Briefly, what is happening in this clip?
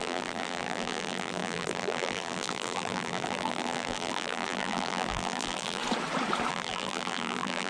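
Creek water running steadily.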